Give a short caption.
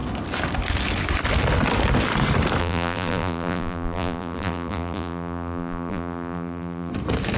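Clear plastic packaging film around a flat-packed stool being handled and pulled open, crinkling and rustling irregularly.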